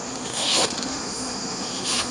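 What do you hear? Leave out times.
Insects, likely crickets, chirring steadily on several high pitches.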